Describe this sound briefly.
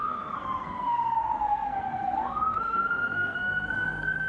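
Car engine and road noise as a police Volvo V60 Cross Country pulls away.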